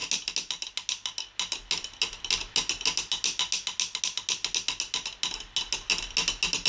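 Teaspoon stirring coffee in a paper cup, a fast run of rhythmic clicks, several a second, as the spoon knocks against the cup. Coconut oil is being stirred into warm black coffee to melt it.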